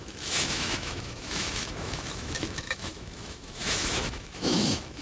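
Soft, uneven rustling and handling of camp gear on a ground cloth, with one short, louder rush of noise near the end.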